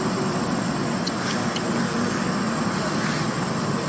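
Outdoor tree-canopy ambience: a steady, high insect drone over a low background hum, with two short clicks about one and a half seconds in.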